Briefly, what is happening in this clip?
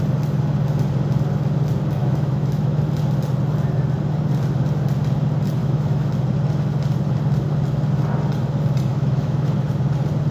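A machine running steadily, a low unchanging drone that does not rise or fall, with a haze of noise above it.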